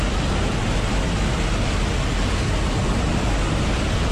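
Steady, loud rush of a military transport aircraft in flight, heard from inside the cabin at the open paratroop door: engine noise and the slipstream blowing past the doorway.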